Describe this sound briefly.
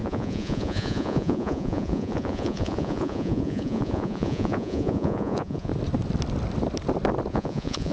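Strong lake wind buffeting the microphone aboard a small sailboat under sail, a steady low rumbling rush.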